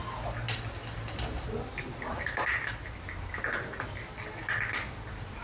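Two puppies eating dry kibble from a plastic bowl: scattered crunching and sharp clicks of food and bowl, the loudest a pair about two and a half seconds in and another pair near the end.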